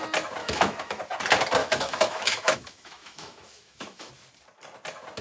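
Rummaging inside a kitchen cabinet under the sink: clattering and knocking of pots, pans and cupboard parts, busy for the first three seconds, then a few quieter knocks, then more clatter near the end.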